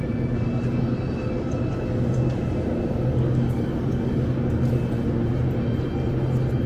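Steady low electrical hum of a convenience-store refrigerated drinks cooler, its compressor and fans running, with a few faint thin higher tones over it.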